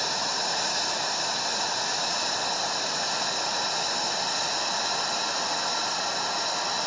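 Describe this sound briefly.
Jet noise from an F-22 Raptor's twin Pratt & Whitney F119 turbofan engines in flight: a steady, loud rushing sound with faint high tones that drift slightly in pitch.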